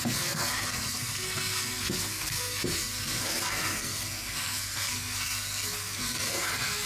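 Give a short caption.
Chicken, mushrooms and bell peppers sizzling in a frying pan while a wooden spatula stirs them, with a few sharp knocks of the spatula against the pan.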